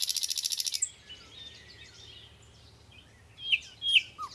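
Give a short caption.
Songbirds singing.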